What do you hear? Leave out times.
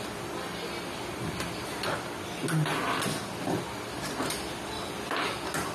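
Irregular clicks and taps from a mechanical keyboard and its cable being handled on a desk.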